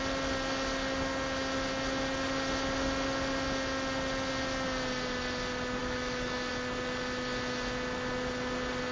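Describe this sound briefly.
Electric pusher motor and propeller of an FPV foam flying wing, heard from the onboard camera: a steady droning whine with many overtones over a hiss of air.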